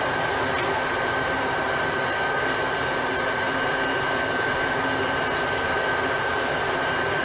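Metal lathe running steadily, turning a vented Porsche Boxster brake rotor in the chuck while the tool takes a light 0.1 mm facing pass across the disc. It makes an even running noise with a steady high whine and a few faint ticks.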